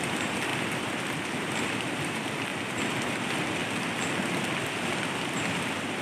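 Steady rain falling on rainforest leaves, a constant even hiss.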